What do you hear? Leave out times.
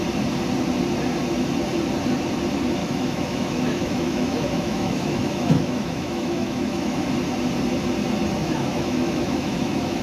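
Commercial kitchen exhaust hood fan running, a steady loud rushing noise with a few held tones.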